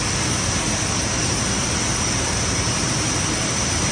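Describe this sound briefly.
Steady din of a running rice-mill paddy cooker plant with steam venting: a constant high hiss over a low rumble, with a faint steady hum.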